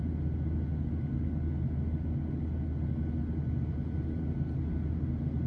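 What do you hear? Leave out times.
Steady cabin noise of a jet airliner in flight, heard from a window seat over the wing: engine drone and rushing air, mostly a low rumble, with a faint steady high whine above it.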